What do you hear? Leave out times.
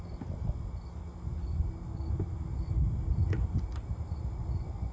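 Crickets chirping steadily over a low rumble, with scattered knocks and clunks as a glass display case is lifted off a model engine and its wooden base is handled on a glass tabletop.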